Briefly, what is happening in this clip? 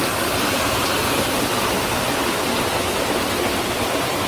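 Mountain stream running over rocks and small cascades.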